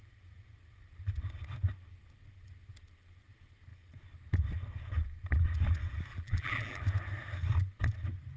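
Helmet-camera audio of a mountain bike riding down a rough dirt trail: a low wind rumble on the microphone, with sharp knocks and clatter from the bike hitting bumps starting about four and a half seconds in.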